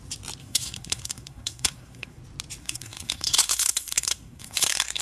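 Clear plastic sleeve crinkling and crackling as it is handled and a stack of trading cards is worked out of it. The crinkling gets louder about three seconds in and again near the end.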